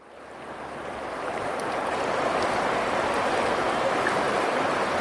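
Shallow river rapids rushing over and around rocks: a steady noise of running water that fades in from silence just after the start and reaches full level over about two seconds.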